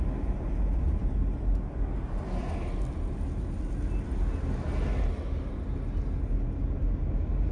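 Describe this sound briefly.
Steady low road and engine rumble inside a moving car's cabin.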